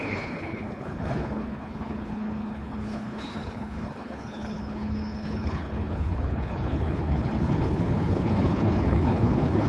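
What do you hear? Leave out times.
London Underground tube train running.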